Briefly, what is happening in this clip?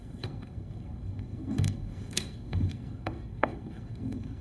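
Dry-erase marker writing on a small whiteboard: scattered taps and scratches of the felt tip on the board.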